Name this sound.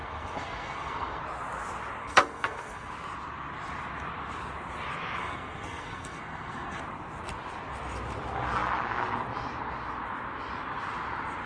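traffic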